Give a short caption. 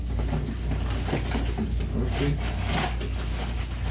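Plastic shoe wrapping and a cardboard shoebox rustling and crinkling as a pair of sneakers is worked loose by hand, in an irregular string of short crackles and scrapes over a steady low hum.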